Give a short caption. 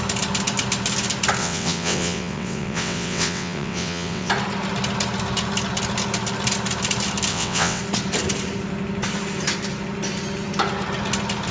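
Semi-automatic chain-link fence machine running: a steady motor hum under a fast, continuous rattle of the wire-forming mechanism.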